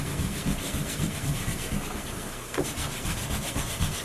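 Wax crayon rubbing back and forth on paper in quick, faint, repeated colouring strokes.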